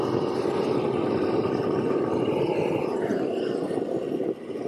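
Hand-held gas roofing torch burning with a steady roar as its flame heats the underside of a peel-and-stick SBS rubber roofing membrane to make it bond. The flame noise drops away near the end.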